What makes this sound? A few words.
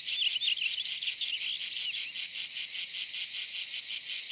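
cicadas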